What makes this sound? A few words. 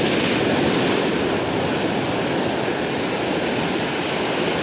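ocean surf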